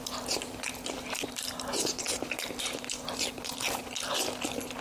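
Close-miked mouth sounds of a man biting into and chewing steamed momos, a quick irregular run of clicks and smacks, over a faint steady hum.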